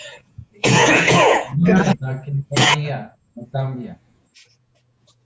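A person coughing about half a second in, amid indistinct talk heard over a video-call audio link.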